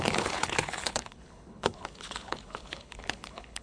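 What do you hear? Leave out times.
A car tyre rolling over and crushing a series of objects, heard as several stretches of dense crunching and crackling with quiet gaps between.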